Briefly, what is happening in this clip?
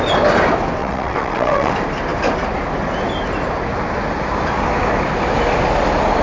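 Highway traffic running past.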